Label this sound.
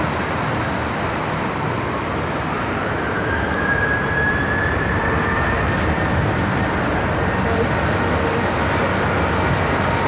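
jet engine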